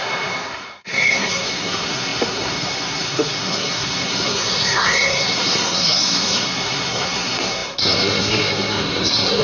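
Steady outdoor background noise with a few faint, short bird chirps. The sound briefly cuts out about a second in.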